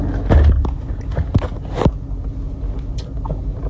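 Steady low rumble inside a Rolls-Royce's cabin. A thump about half a second in and a few sharp clicks over the next second and a half stand out over it.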